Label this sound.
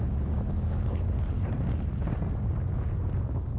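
off-road vehicle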